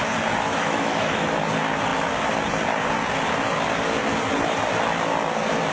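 Twin-engine turboprop plane's engines and propellers running loud and steady as it taxis.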